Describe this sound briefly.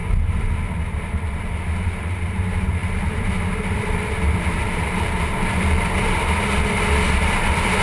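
Wind buffeting the microphone of a low, front-mounted action camera on a moving car, over steady tyre and road noise.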